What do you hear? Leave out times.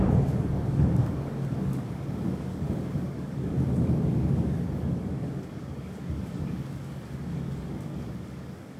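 Steady rain.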